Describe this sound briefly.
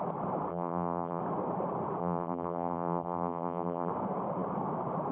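Steady, muffled rushing noise of underwater ambience.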